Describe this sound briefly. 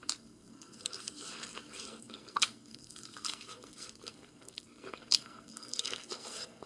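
Close-up eating of seafood boil: chewing and crunching with many sharp clicks as crab shell is picked apart and corn on the cob is bitten. A couple of short falling 'mm' hums.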